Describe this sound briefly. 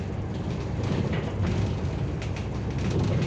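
Solaris Urbino 12 city bus driving, heard from inside at the front: the drivetrain hums and whines, its pitch shifting as the bus changes speed.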